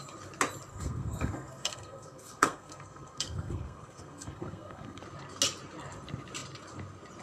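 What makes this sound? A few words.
ladle and pot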